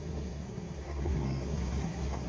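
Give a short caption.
Off-road vehicle driving over rough ground: a steady low engine and drivetrain rumble with frequent short knocks and rattles.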